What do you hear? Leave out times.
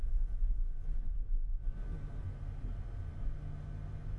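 Timber truck's engine running under load from the log-loading crane's hydraulics, heard from inside the crane cab.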